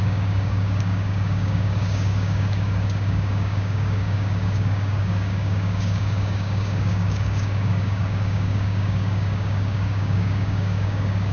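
A steady low background hum with no change in pitch or level, with a few faint light clicks over it.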